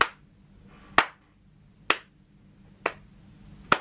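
A person clapping their hands slowly, five sharp single claps about one a second.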